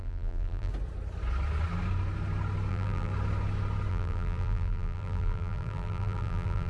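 Diesel engine of a 4x4 expedition truck pulling away and running steadily under load, getting louder about a second in.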